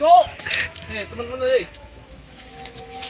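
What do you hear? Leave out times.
Voices talking and calling out, hard to make out, with a few sharp clicks and knocks scattered through.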